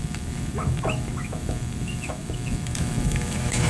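Felt-tip marker squeaking on a glass lightboard in short chirps as words are written and underlined, with a couple of sharp taps near the end.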